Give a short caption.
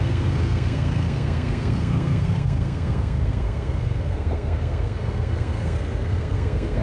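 Street traffic: a steady rumble of road vehicles.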